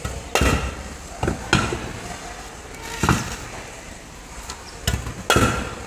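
Irregular sharp knocks, about seven or eight, a few of them loud: a small hammer striking lightweight aerated concrete (hebel) blocks and the blocks being knocked and set down.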